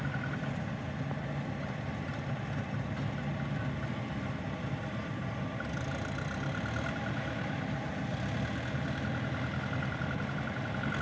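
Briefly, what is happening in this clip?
Mahindra tractor's diesel engine running steadily as it hauls a fully loaded trolley across a harvested paddy field.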